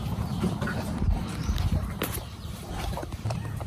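Footsteps close by, with one heavy dull thump about a second in and a few sharp knocks after it, over a low steady rumble.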